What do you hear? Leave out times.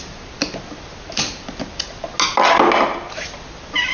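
Metal parts of a TH350 automatic transmission clinking and knocking as they are handled and worked apart on a steel-topped bench.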